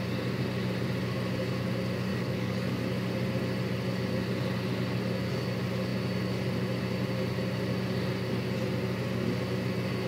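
A steady low hum, like a running motor or appliance, unchanging throughout.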